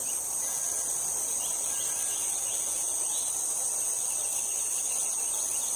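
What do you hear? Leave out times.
Steady, unbroken high-pitched drone of cicadas.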